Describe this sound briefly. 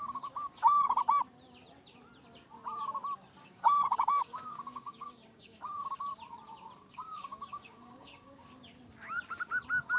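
Zebra dove (perkutut) singing: repeated short cooing phrases.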